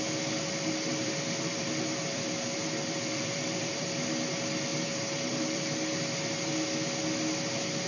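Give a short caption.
Steady running drone in the driver's cab of an NMBS AM62 'klassieker' electric multiple unit moving along the line, a constant hum with steady tones over the rumble of wheels on rail.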